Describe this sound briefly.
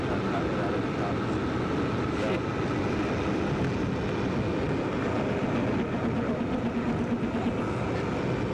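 Steady engine and road noise inside a moving taxi's cabin, with indistinct talk mixed in.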